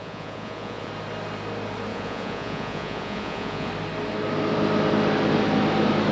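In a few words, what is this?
waste compactor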